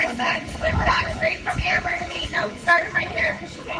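People talking throughout, with no other sound standing out above the voices.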